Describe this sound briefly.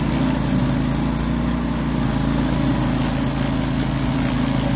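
Tracked stump grinder's gasoline engine running steadily while its cutter wheel grinds through roots and soil.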